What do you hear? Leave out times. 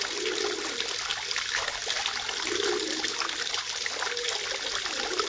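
Small fountain jet splashing steadily into its basin.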